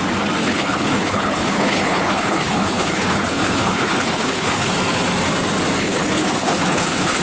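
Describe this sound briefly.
WD115 Pro tracked rice combine harvester running steadily under load while harvesting, its engine and threshing machinery making a loud, even drone with a low hum underneath.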